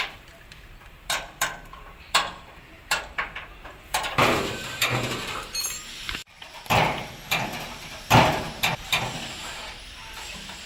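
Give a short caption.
Wrench working the hinge bolts on the steel side door of a Cat 320 GC excavator: a long run of irregular metallic clicks and clanks, with a few louder clanks along the way.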